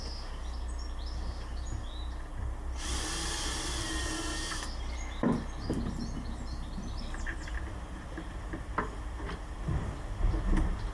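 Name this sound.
cordless drill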